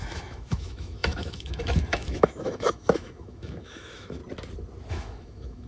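Handling noise from a camera being picked up and set down: rubbing against the microphone with a run of sharp knocks and clicks between about a half and two and a half seconds in, the last two the loudest.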